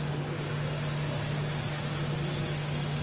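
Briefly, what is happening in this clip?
Steady, unchanging engine drone with a constant low hum, from a radio-controlled Bell B40D articulated dump truck model moving slowly at low throttle.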